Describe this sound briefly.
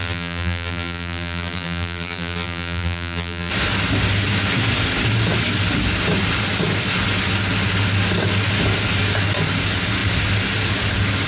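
Beef, onion and bell pepper stir-frying in a frying pan: steady sizzling, with the spatula scraping and tapping against the pan again and again as the food is stirred.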